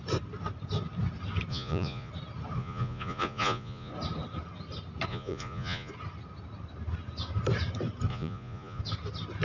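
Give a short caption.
Scattered small clicks and clinks of drag washers (carbon, Teflon and anodized metal) being stacked by hand into the spool of a Fugu Tora 4000 spinning reel, with a few sharper clicks spread through.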